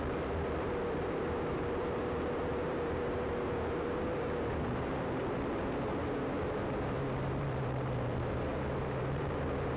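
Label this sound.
quadcopter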